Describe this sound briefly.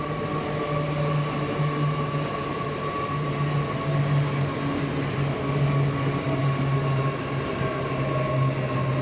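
LNER Class 801 Azuma electric train running past.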